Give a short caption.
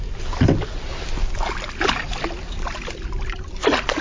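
A big northern pike thrashing at the surface beside a kayak as it is being netted: several sudden splashes and knocks, about four separate bursts.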